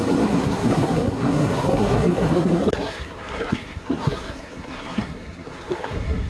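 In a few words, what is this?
water splashing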